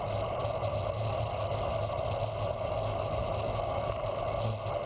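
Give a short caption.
Steady rush of wind and tyre noise picked up by a handlebar-mounted camera on a moving bicycle.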